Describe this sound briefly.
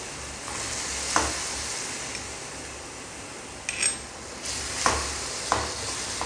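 Tamarind extract sizzling and bubbling in hot gingelly oil with the tempering in a steel kadai, stirred with a metal slotted ladle.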